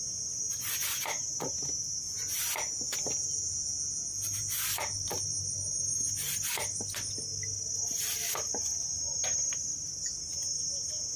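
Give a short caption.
Cleaver chopping banana-stem core on a wooden cutting board.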